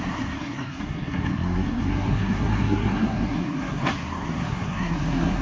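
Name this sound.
backhoe loader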